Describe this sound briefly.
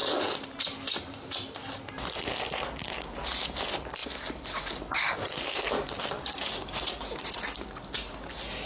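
Cooked crayfish being peeled and eaten by hand: a run of short crackles and clicks as the shells crack and tear, with sucking and chewing of the meat.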